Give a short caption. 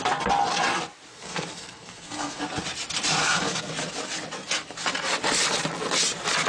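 Handling noise: irregular rubbing, rustling and sharp clicks as plastic vent and purge tubes are worked into place against the fuel expansion tank, with the hand-held camera being jostled.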